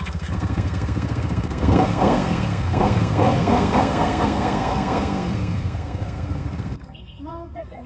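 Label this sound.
motorcycle engine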